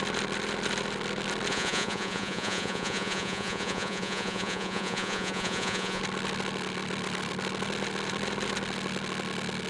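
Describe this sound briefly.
Two-stroke scooter engines running steadily as a group of vintage scooters rides along at low speed.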